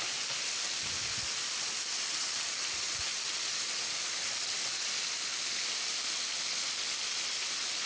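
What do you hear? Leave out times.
Thin strips of chicken breast sizzling in oil in a nonstick frying pan, a steady hiss as they cook through and brown lightly.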